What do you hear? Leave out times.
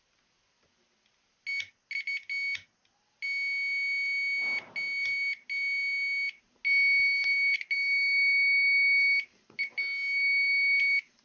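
Multimeter continuity beeper sounding a steady high-pitched beep as the probes bridge the VRM MOSFET's source and a CPU socket pin: the supply path from the VRM reaches the CPU socket.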